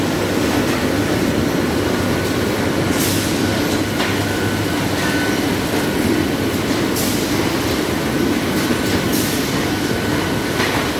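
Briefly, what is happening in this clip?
A GHD Hartmann Automat PP 30 pillow packaging machine running, with its plastic mesh infeed belts.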